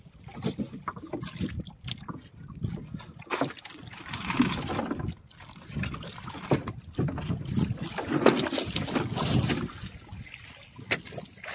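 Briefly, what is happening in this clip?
Small fishing boat sitting at sea: water slapping and splashing against the hull, with wind and irregular knocks of gear on the boat.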